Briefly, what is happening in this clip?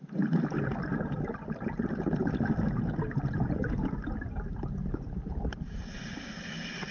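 Scuba diver breathing through a regulator underwater.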